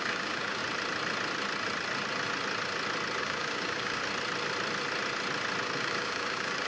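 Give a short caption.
Old Mercedes Sprinter van engine idling steadily, heard close up under the open bonnet, just after a restart with newly replaced fuel lines.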